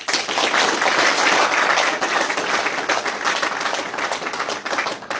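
Audience applause: a crowd clapping for about five and a half seconds, thinning out and stopping near the end.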